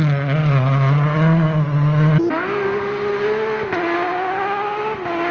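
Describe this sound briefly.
R5-class rally cars, among them a Škoda Fabia and a Citroën C3, driven hard on gravel, one pass after another. Their turbocharged four-cylinder engines rev up and drop back with each gear change and lift, the pitch climbing and falling repeatedly and switching abruptly from one car to the next.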